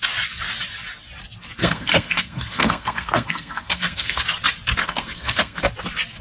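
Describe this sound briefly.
Bare hands pressing, patting and smearing wet mud plaster over a floor and wall, a dense run of small slaps and scrapes. The sound changes abruptly several times where short takes are cut together.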